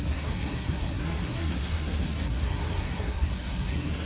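Freight train cars, covered hoppers and a boxcar, rolling past at speed: a steady low rumble with wheel noise on the rails.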